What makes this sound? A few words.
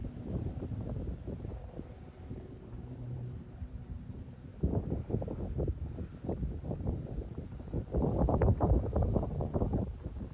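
wind noise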